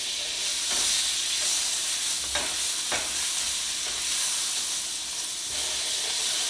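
Butter sizzling as it melts in a hot frying pan, stirred with a kitchen utensil, with a few sharp clicks of the utensil against the pan.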